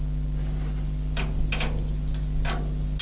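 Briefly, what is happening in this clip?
Drum key turning the tension rods of a snare drum a quarter turn at a time while tightening a new batter head: a scatter of small, irregular metal clicks and ticks.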